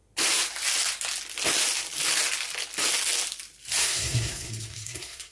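Heavy footsteps crunching through snow: a slow series of loud crunching steps, about one a second.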